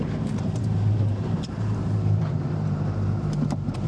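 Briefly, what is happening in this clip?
Outboard boat motor running steadily.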